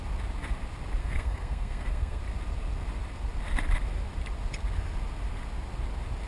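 Steady low rumble of wind and water around a kayak afloat, with a few light clicks and knocks, the sharpest about three and a half seconds in.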